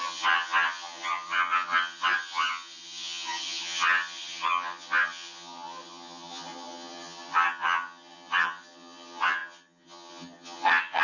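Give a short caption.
Two Cairn terriers bark in rapid volleys of short, sharp barks at a running Numatic Hetty cylinder vacuum cleaner, whose steady motor hum carries on underneath.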